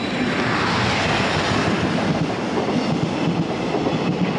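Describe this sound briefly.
JR Freight EF210 electric locomotive and its long container freight train passing close at speed.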